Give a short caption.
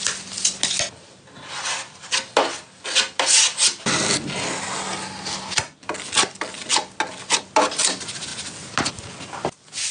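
Hand sanding on sandpaper: quick back-and-forth rubbing strokes in several runs, broken by short pauses.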